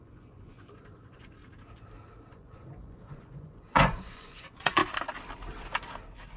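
Hot water pouring faintly from a stainless steel kettle into a pot noodle cup, then the kettle set down on a portable gas stove's metal grate with a sharp clank about four seconds in, followed by light clinks and rattles.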